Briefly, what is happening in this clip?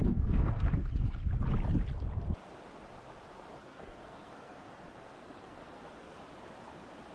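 Wind buffeting the microphone in heavy gusts over water on open water.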